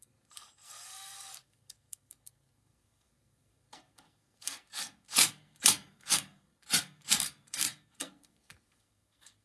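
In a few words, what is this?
cordless drill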